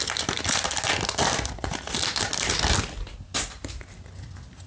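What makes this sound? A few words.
foil wrapper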